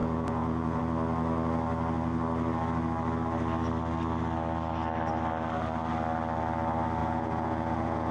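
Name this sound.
paramotor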